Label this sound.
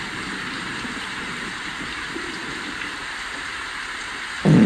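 rain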